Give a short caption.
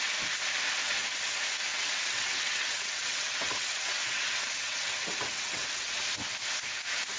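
Pork, eggplant and onion sizzling in a nonstick frying pan just after the sauce goes in, with the scrape and tap of a spatula stirring now and then.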